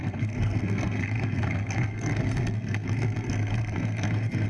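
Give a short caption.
Road bike climbing a dirt road, heard from a camera mounted on the bike: a steady low hum and rolling noise from tyres and frame vibration, with a few sharp knocks and rattles from bumps in the road.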